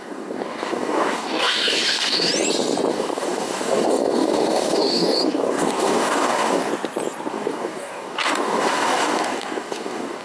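Sterndrive boat's Mag MPI V8 running slowly as the boat motors up onto its trailer, mixed with water noise and wind on the microphone; a single sharp knock about eight and a half seconds in.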